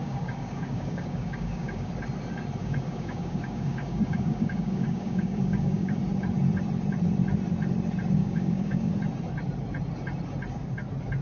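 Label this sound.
truck engine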